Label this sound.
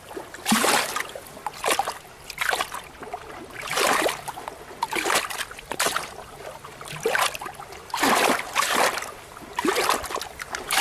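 water lapping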